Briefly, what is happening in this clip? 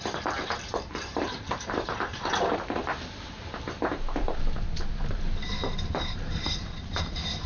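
Water poured from a plastic bottle into a small metal kettle, with clinks and knocks on the metal.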